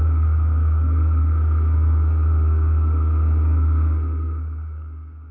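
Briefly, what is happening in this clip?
Engine and propeller of a small powered aircraft running steadily in flight, a deep hum with a higher steady tone over rushing air.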